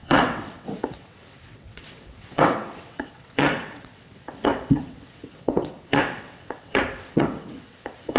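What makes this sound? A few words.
tapping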